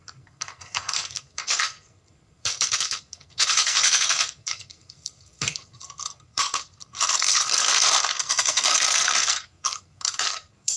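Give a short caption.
Tiny hard plastic pieces rattling inside a plastic capsule toy and clattering out into a plastic tub of toys, in repeated bursts of clatter with short pauses between.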